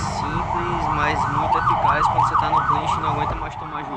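Emergency vehicle siren in fast yelp mode, its pitch sweeping up and down about four times a second, loudest in the middle and fading near the end, over a low traffic rumble.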